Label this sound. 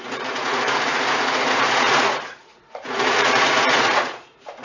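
serger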